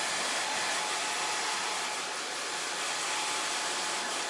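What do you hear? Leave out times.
Hand-held hair dryer blowing steadily as it dries a dog's coat, with a faint steady whine in its rush of air.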